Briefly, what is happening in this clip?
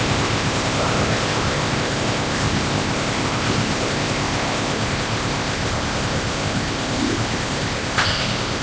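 Steady rush of water from a small garden waterfall splashing into a pond, an even hiss that does not change.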